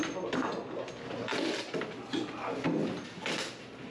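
Sheet-metal top-loading washer cabinet being tipped and moved by hand: a run of irregular knocks and bangs with scraping in between.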